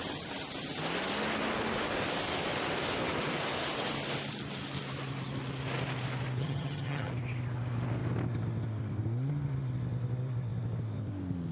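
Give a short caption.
Polaris Rush Pro-R snowmobile's two-stroke engine under way.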